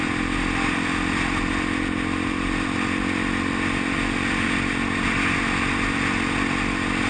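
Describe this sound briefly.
Motorcycle engine running at a steady cruise, heard from the rider's seat.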